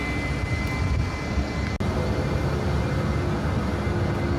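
Manchester Metrolink tram running: a steady rumble of wheels and motors with a faint whine.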